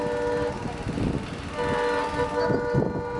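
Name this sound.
train horn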